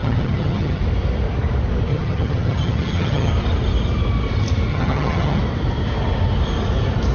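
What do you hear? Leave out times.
Siemens-propulsion R160B subway train approaching through the tunnel.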